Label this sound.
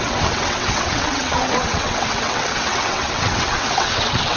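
running water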